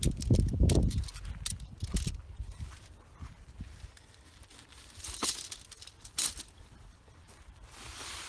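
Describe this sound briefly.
Nylon tent fabric rustling and crinkling as the tent is taken down and gathered up.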